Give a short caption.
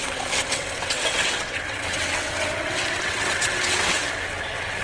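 Steady low mechanical rumble of warehouse machinery, with scattered knocks and scrapes.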